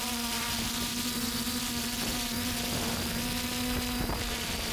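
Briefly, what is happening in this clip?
The 3DR Iris+ quadcopter's electric motors and propellers give a steady whine over a rush of air noise.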